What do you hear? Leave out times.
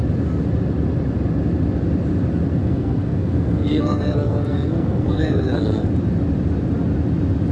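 Steady, loud noise of a jet airliner's engines and rushing air heard from inside the cabin.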